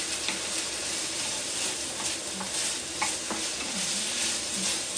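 Diced chicken and ketchup sizzling in a frying pan while being stirred with a wooden spatula, with small scrapes and taps of the spatula against the pan. The ketchup is being cooked to take off its sourness.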